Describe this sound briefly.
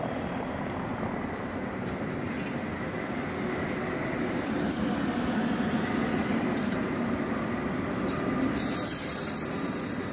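A Tatra T3R.PLF tram running past over street track with a steady rumble.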